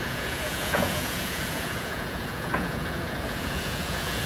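DB class 23 steam locomotive 23 042 rolling slowly past at close range, with a steady hiss of steam. Two short sharp knocks come about a second in and again near three seconds.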